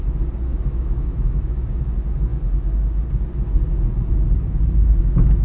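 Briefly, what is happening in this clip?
Steady low rumble of a car driving along a road, engine and tyre noise.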